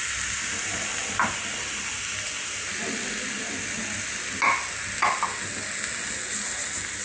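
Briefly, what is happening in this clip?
Grated amla and sugar hissing steadily as they heat in a nonstick pan on a low gas flame.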